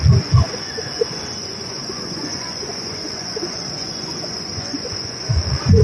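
Crickets chirring in a steady high drone, with short low rumbles near the start and again near the end.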